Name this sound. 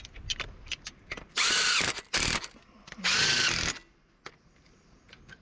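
power drill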